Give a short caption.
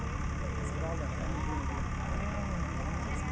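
A steady low hum with a thin steady tone above it, under the indistinct chatter of many voices.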